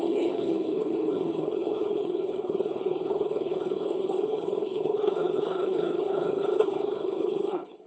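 A voice speaking over a steady motorcycle engine, both cutting off abruptly just before the end.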